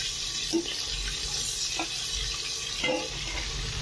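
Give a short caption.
Ground onion paste going into hot oil in an aluminium pressure cooker with a loud sizzle that settles into steady frying. A steel ladle scrapes and knocks against the pot and plate many times while the onion is stirred.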